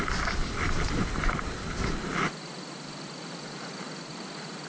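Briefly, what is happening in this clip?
Close rustling and several sharp knocks of handling noise against a chest-mounted camera's microphone.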